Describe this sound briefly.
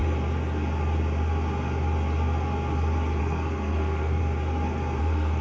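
Boat engine running steadily at cruising speed, a constant low drone, with the hiss of the wake.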